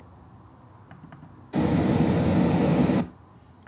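A faint click or two, then a burst of steady, even rushing noise lasting about a second and a half, stopping abruptly.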